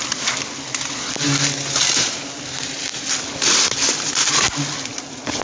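Leaves and dry undergrowth rustling and crunching in irregular bursts as someone pushes through the vegetation, with a few sharp snaps near the end.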